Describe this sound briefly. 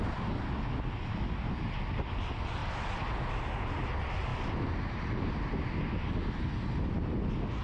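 A car driving on a wet road in the rain.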